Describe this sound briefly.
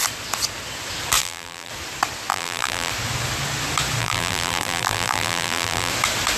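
Plastic toy guns clicking and clacking as they are handled and their triggers worked.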